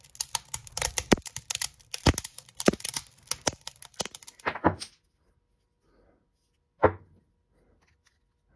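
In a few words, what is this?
wood fire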